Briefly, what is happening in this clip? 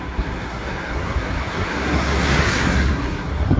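A small van passing close by on the street.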